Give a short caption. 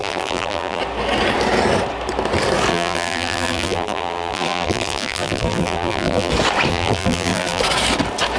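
A box cutter slicing along the packing tape of a cardboard box, a continuous scraping.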